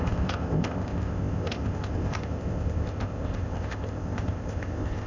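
Boat engine running with a steady low rumble, with scattered light clicks over it.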